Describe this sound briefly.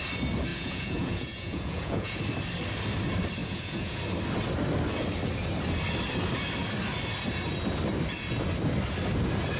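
Freight cars (open hoppers and gondolas) rolling past close by, their steel wheels rumbling and clattering on the rails, with high-pitched wheel squeal running through it.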